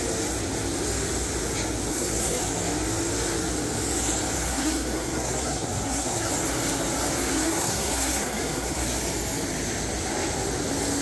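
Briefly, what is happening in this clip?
Dirt late model race cars' V8 racing engines running flat out around a dirt oval. The engine noise is loud and steady, and its pitch wavers.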